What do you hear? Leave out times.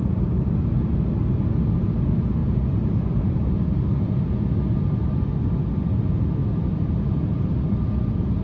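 Steady cabin noise inside an Embraer E175 regional jet on approach: a loud, even low rumble of airflow and its two GE CF34-8E turbofan engines, heard through the cabin near the wing, with a faint steady high tone over it.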